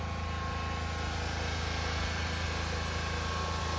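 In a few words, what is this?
truck engine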